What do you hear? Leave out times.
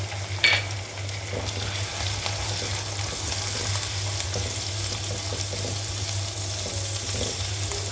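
Onion, tomato and ground spices sizzling in hot oil in a non-stick wok while being stirred with a spatula.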